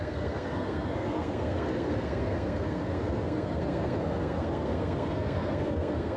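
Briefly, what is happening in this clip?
Pacific surf breaking and washing up a sandy beach, a steady roar, with wind rumbling on the microphone.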